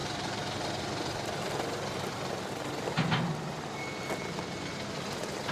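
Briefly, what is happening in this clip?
John Deere 5065E tractor's three-cylinder turbo diesel running as the tractor is driven.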